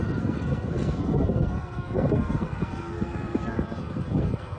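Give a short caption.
Sportster 60 RC model airplane's engine droning steadily with its propeller as the plane flies at height, with irregular low rumbles underneath.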